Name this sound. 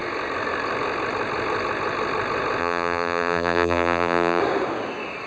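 diesel engine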